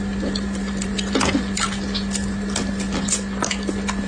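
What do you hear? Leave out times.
Close-miked eating of spicy braised fish: irregular wet chewing and mouth clicks, with chopsticks tapping against the plate, over a steady low hum.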